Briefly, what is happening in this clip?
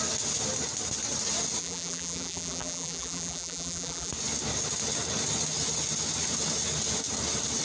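Stick welding arc crackling and sizzling steadily as an overhead weld is run with a coated rod electrode.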